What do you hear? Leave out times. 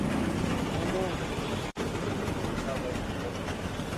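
Street ambience: steady traffic noise with people's voices in the background.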